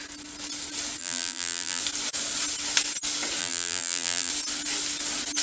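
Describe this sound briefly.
Onions, green chillies and freshly added chilli and spice powders sizzling in sesame (gingelly) oil in a clay pot, stirred with a wooden spatula, with small scraping ticks.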